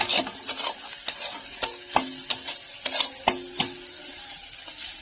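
A metal spoon stirring and scraping roasted wild mushrooms in a metal pan. It strikes the pan about a dozen times at an uneven pace, and several strikes leave a short metallic ring.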